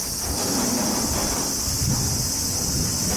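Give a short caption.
Chorus of summer cicadas, a steady high-pitched drone.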